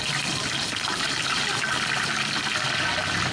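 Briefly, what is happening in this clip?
Battered shrimp fritter sizzling in deep hot oil in a wok: a dense hiss with fine crackles.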